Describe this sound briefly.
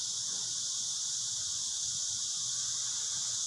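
A steady, high-pitched hiss throughout.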